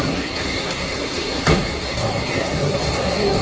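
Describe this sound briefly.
Steady machine hum in a factory, broken by about five sharp knocks and clacks at irregular spacing.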